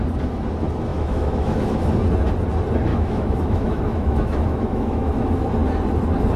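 Heritage Blackpool tram Railcoach 680 heard from inside its saloon while running: a steady rumble of the wheels on the rails, with a few short clicks and knocks.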